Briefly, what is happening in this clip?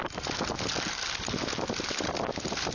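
Mountain bike jolting over bumpy dirt, a dense clatter of rattles and knocks with knobby-tyre crunch and wind rushing on the microphone.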